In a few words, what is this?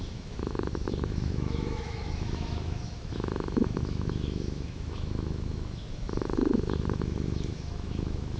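cat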